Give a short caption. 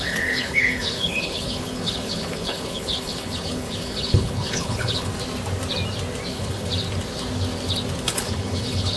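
Small songbirds chirping outdoors.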